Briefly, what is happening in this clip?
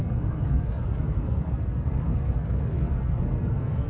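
Steady low rumble of an N700-series Shinkansen running at high speed, heard from inside the passenger cabin.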